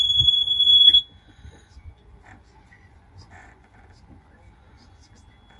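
Boat engine instrument panel's warning buzzer sounding one steady high-pitched beep for about a second and a half as the ignition is switched on for a start, then cutting off sharply.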